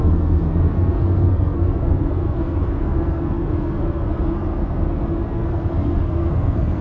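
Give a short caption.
Downtown street traffic.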